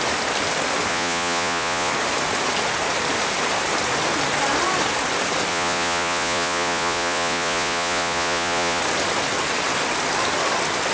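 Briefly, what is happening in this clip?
Heavy rain falling steadily on corrugated metal roofing, an even hiss of drops.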